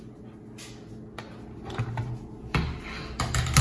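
Scattered light clicks and taps of hands handling things on a wooden tabletop, sparse at first and busier in the second half.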